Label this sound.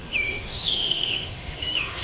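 birds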